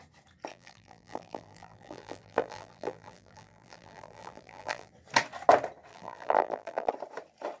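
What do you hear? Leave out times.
Dog licking and eating out of a nearly empty plastic bowl.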